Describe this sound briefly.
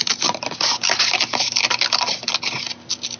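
Scissors snipping through waterslide decal paper: an irregular run of small clicks and snips with light paper rustling.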